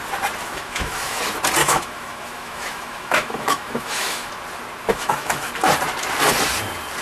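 A cardboard box being handled and opened: a string of short scrapes, rustles and knocks.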